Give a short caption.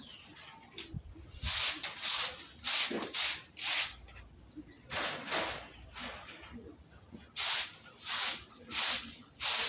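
Short hand broom sweeping a bare dirt yard.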